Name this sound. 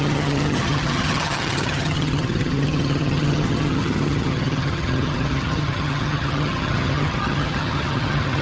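traffic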